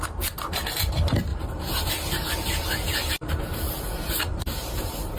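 A small pink spray bottle spritzed onto an open palm a few times in quick short puffs, then plastic photocard binder sleeves scraping and rubbing as cards are slid out of them.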